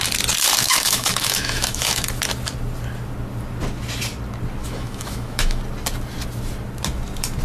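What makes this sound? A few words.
foil wrapper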